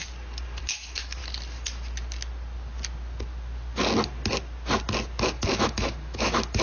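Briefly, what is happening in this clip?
Ballpoint pen writing on paper.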